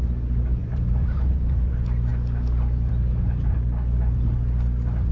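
A sportfishing boat's engine running steadily with a low, even hum.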